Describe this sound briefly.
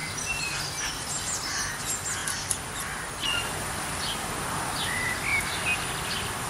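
Birdsong ambience: several small birds chirping and singing, scattered short calls throughout, over a steady low rumble.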